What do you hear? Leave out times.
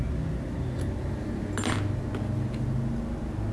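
Fly-tying tools handled at the vise while the head of a fly is whip-finished.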